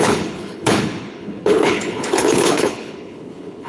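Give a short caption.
Steel hand tools clanking and scraping against a bare Subaru EJ20 aluminium engine block during a teardown.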